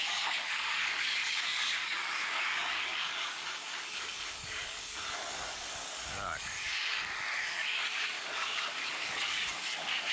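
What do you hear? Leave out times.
A vacuum cleaner run in blowing mode, sending a steady hissing jet of air through a plastic-bottle nozzle into a computer case to blow out dust.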